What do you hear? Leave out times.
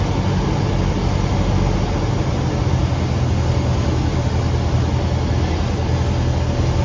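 Cessna 172's propeller engine droning steadily, heard from inside the cockpit with airflow noise.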